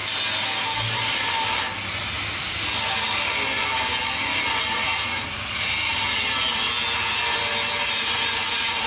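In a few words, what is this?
angle grinder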